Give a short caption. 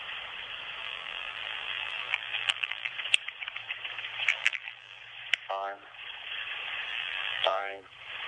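A phone voicemail played back through a phone speaker: a steady, rough rustling noise made by shaking a hand against the calling phone.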